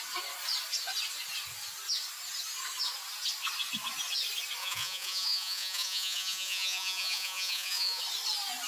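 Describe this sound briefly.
Small birds chirping and giving fast, rapidly repeated trills, with a few soft low thuds and rustles mixed in.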